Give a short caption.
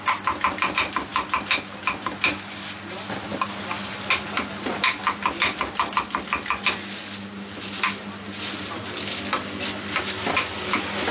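Knife blade chopping fruit against a wooden chopping board.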